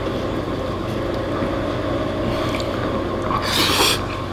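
A man slurping a forkful of spaghetti: a short, wet slurp about three and a half seconds in, after a stretch of low room noise while the fork twirls the pasta.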